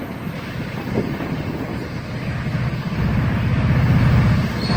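Approaching diesel freight locomotive, an SD40 with an EMD V16 two-stroke engine, running with a low rumble that grows louder. Its multi-chime air horn begins to blow about four and a half seconds in.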